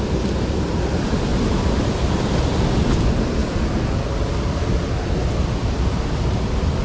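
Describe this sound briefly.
Steady rushing of river water spilling over a low weir.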